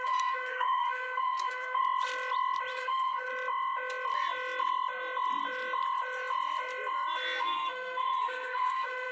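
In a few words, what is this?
level crossing alarm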